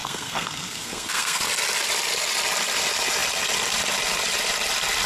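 Spring water gushing from a pipe spout in a steady rushing splash that starts suddenly about a second in.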